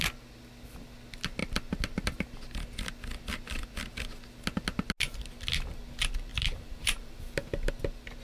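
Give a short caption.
Fast typing on Monsgeek M1 and Keychron Q1v2 75% aluminium mechanical keyboards fitted with Akko Lavender switches and PBT keycaps.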